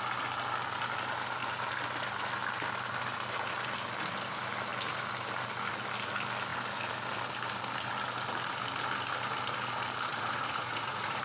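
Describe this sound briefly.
Steady rush and splashing of water in a shallow fish pond crowded with koi.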